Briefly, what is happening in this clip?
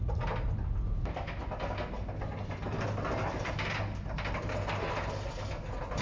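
Steel flatbed cart rolling over a concrete floor with two buckets of joint compound on its deck: a steady low rumble from the casters with a continuous clatter and rattle.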